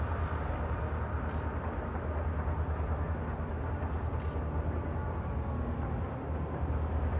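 Distant diesel freight locomotives working, a steady low engine drone mixed with the rumble of the train rolling on the rails.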